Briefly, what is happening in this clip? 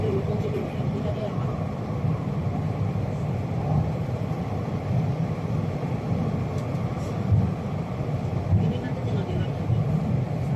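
Metro train running at speed through a tunnel, heard from inside the car: a steady rumble of wheels on rail.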